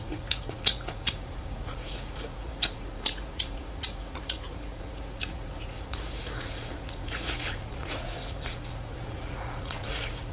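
Close-miked eating of smoked chicken: biting and chewing meat off the bone, with many short wet mouth clicks and smacks and a few brief rustles, over a low steady hum.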